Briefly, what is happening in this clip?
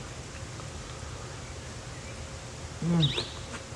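Small birds chirping in short, high, repeated bursts over a steady low hiss.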